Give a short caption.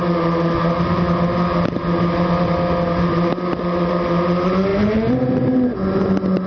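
Steady, loud hum of a small remote-controlled aircraft's motors.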